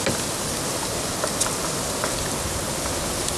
Lithuania, Utena, tree cracking in frost
in a march. tree cracking in wintery frost